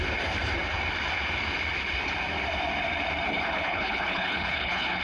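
Wind buffeting the microphone over the steady distant rumble of a Tatra M131 railcar's diesel engine.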